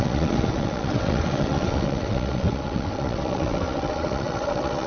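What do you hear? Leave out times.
Motorcycle engine running steadily with wind rushing past while riding on the road.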